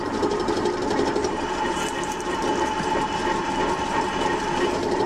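Bench drill running with a 10.2 mm twist drill cutting steadily down into a clamped metal block lubricated with cutting oil: a steady motor hum and whine over the scrape of the bit cutting.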